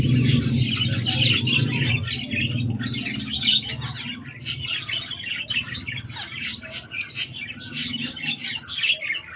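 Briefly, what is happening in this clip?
A flock of zebra finches calling in a dense, continuous chatter of short, high calls.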